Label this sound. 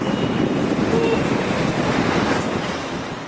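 traffic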